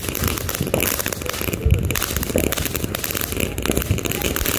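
Showtime Fireworks' Malibu Madness firework fountain spraying sparks: a hissing spray packed with fast, dense crackling pops.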